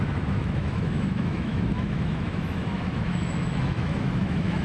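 Busy city street ambience: a steady rumble of road traffic with the voices of people walking past.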